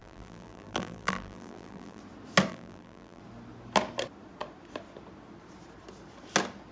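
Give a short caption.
Plastic toiletry bottles, jars and tubes being set down one at a time into a plastic tray and storage bin on a metal mesh cart shelf.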